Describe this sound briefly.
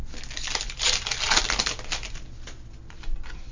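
Foil trading-card pack wrappers crinkling and tearing as packs are ripped open, in three bursts of crackle. A couple of sharp clicks fall between the bursts.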